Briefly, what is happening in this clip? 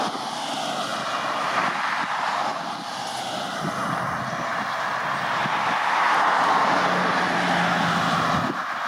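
Diesel-electric locomotives approaching under power.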